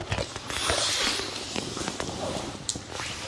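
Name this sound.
dog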